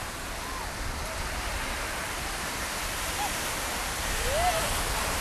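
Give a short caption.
Gentle surf washing onto the beach as a steady hiss, with a low wind rumble on the microphone and a few faint distant voices calling out.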